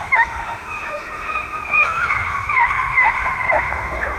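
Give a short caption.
A pack of deer hounds baying while running a deer.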